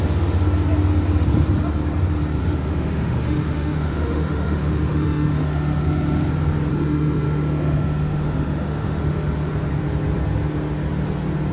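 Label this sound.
machine hum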